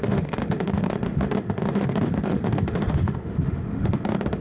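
Aerial fireworks bursting in quick volleys of sharp crackling pops, dense for the first three seconds or so, then after a short lull another cluster near the end.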